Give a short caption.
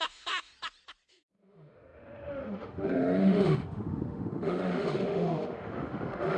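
Two male lions roaring.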